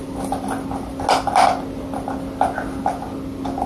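Small plastic clicks and knocks from hands fitting parts on a car headlight housing, with two louder clicks close together about one and a half seconds in, over a faint steady hum.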